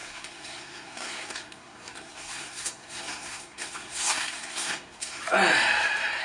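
Plastic packing material rustling and crinkling as it is handled and pulled about, in several bursts, the loudest one near the end.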